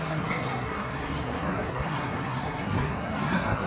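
Outdoor ambience: a steady wash of background noise with a few faint, short high chirps.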